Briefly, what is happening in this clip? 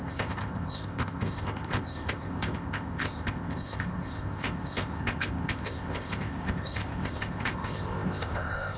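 Backyard hens pecking.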